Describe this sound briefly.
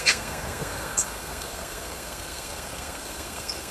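Birds chirping outdoors.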